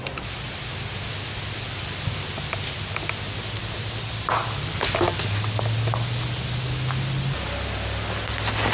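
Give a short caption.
Woodland ambience with a steady high insect drone over a low hum, and scattered footsteps and clicks as the camera is carried along.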